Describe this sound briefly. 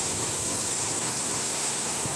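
Rain falling steadily, an even hiss that does not change.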